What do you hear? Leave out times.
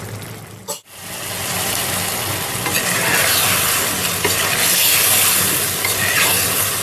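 Chicken pieces sizzling in their juices in a stainless steel pan, with a metal spoon stirring and scraping against the pan in spells.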